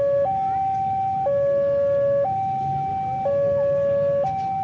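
Railway level-crossing warning alarm sounding a two-tone hi-lo signal, switching between a lower and a higher tone about once a second. It signals that a train is approaching the crossing.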